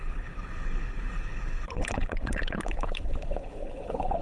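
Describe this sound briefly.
Sea water sloshing and gurgling around a camera as it goes under.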